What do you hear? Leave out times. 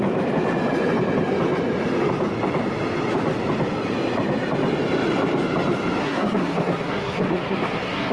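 Freight train of flat wagons and tank wagons rolling past, its wheels clattering steadily over the rail joints.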